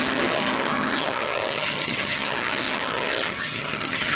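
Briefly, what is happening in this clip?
Hands digging into and squeezing crumbled concrete grit in a plastic tub: continuous gritty crunching and scraping that swells and eases in waves.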